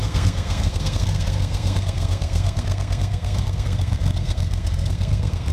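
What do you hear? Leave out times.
A car engine running loudly with a steady low exhaust rumble.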